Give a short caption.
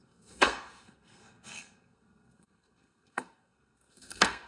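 Steel Farberware meat cleaver chopping raw meat on a wooden cutting board: irregular chops and knocks, two of them much louder than the rest.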